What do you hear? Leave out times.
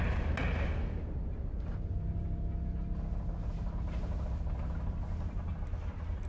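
Knocking on a door.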